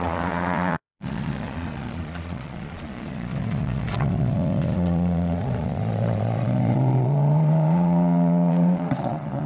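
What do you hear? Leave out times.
Cars accelerating away across a wet road. Their engines rev up through the gears, rising in pitch and dropping back at each shift.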